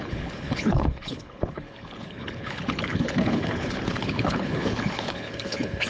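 Water lapping against an inflatable boat's hull with wind on the microphone, a heavy thump about half a second in, and scattered light clicks of handling.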